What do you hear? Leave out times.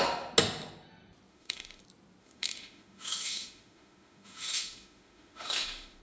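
Whole spices (cinnamon sticks, cloves, green cardamom) clattering and clinking against a metal pan as they are tipped in and stirred for dry roasting: first a string of separate sharp clatters.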